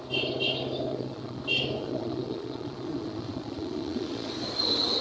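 A small vehicle engine running steadily on the move, with road and wind rumble. Three short high-pitched chirps come about half a second in and again around one and a half seconds in. Toward the end a motorcycle comes up close alongside and the sound grows louder.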